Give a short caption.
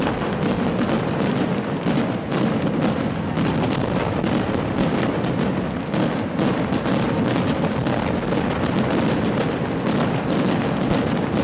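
Chiarappa Fireworks aerial display at full intensity.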